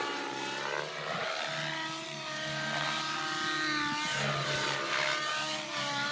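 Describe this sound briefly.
RJX X50 radio-controlled helicopter's two-stroke glow engine, running on nitro fuel at high revs, with a whine that rises and falls in pitch as the helicopter climbs, dives and turns, growing louder and fainter as it passes.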